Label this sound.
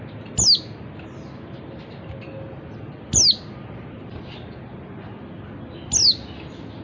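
white-eye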